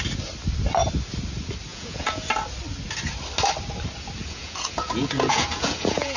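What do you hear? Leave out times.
Metal utensils being washed by hand: brass and steel plates, bowls and cups knocking and clinking, some strikes ringing briefly.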